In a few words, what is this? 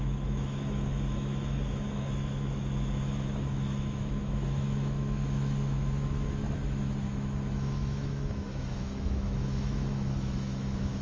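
watercraft engine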